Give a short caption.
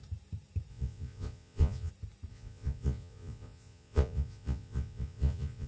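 A hand slapping and patting mlawi flatbread dough on a plate.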